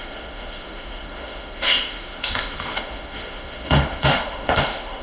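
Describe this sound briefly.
A fork stirring a wet, creamy fish mixture in a plastic bowl.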